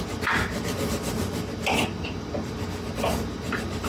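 Three short rubbing or scraping noises, about a second and a half apart, the first the loudest, over a faint steady low background hum.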